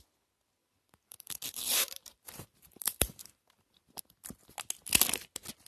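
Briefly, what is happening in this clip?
Thin plastic wrap being torn and peeled off a Mini Brands capsule ball, crinkling in irregular bursts.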